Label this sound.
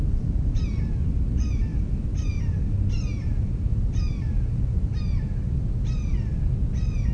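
animal call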